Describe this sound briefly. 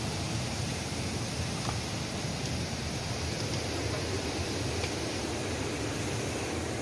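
Steady rush of a fast mountain river running over boulders and rapids.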